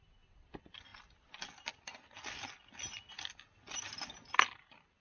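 Small loose steel nuts and washers clinking and jingling against each other as hands rummage through them in search of a nut of the right size. The clinks come in a busy run through the middle, with the sharpest one about four seconds in.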